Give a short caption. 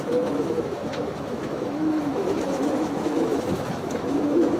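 Several pigeons cooing, their coos overlapping without pause.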